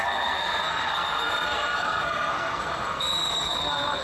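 Shouting voices and crowd noise in a reverberant indoor sports hall, with a shrill whistle. The whistle sounds faintly early on and is held loudly for about the last second.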